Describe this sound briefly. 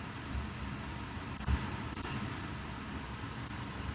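Computer mouse clicking.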